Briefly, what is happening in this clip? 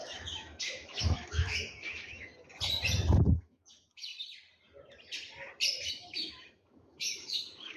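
Many house sparrows chirping in a dense, continuous chatter.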